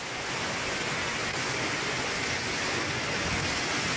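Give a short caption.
Small waterfall: water falling over a rock ledge, a loud steady rushing heard close up.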